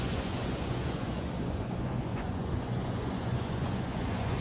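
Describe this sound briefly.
A motorboat's engine running past on the river.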